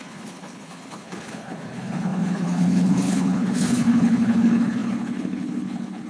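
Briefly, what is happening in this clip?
A squeegee and hand rub and scrape across a wet vinyl decal on a car hood, pressing the stripe down and working the soapy water out from under it.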